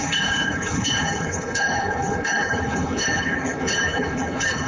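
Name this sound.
train horn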